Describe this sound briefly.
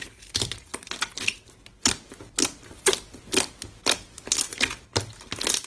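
Hands poking, pressing and kneading crunchy slime.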